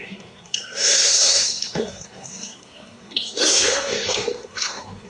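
Close-miked eating sounds: two loud, breathy huffs about a second long, one about half a second in and one about three seconds in, with faint mouth clicks of chewing between them.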